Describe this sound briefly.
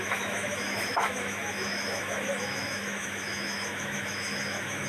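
Crickets chirping in an even, repeating rhythm, over a low steady hum.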